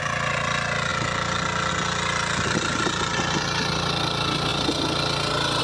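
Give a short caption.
Shrachi walk-behind power weeder's single-cylinder engine running steadily under load while its rotary tines till the soil between crop rows.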